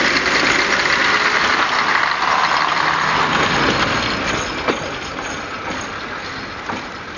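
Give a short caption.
Nanbu Jukan Railway Kiha 10 railbus's diesel engine running as the railcar pulls away past.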